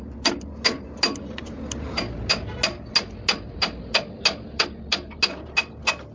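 Steel rod knocking against a truck's steering knuckle, metal on metal, in a steady train of sharp clanks about three a second, each ringing briefly.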